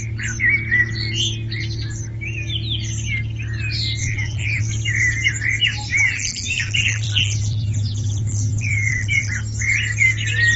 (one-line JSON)
{"title": "Dessau-Roßlau, Deutschland - Schrebergartenanlage | allotments", "date": "2013-06-14 20:03:00", "description": "Schrebergarten - Piepsen aus einen Nistkasten, Vogelgesang, Kirchenglocken, Motarradknattern vom Weitem | Allotment - peeps out a nest box, bird singing, ringing church bells, far away rattle of a motorcycle", "latitude": "51.85", "longitude": "12.25", "altitude": "59", "timezone": "Europe/Berlin"}